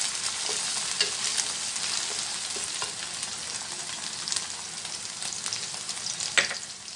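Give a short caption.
Chopped onions and green chilli paste sizzling in oil in a steel kadhai while a wooden spatula stirs them, scraping and tapping against the pan now and then.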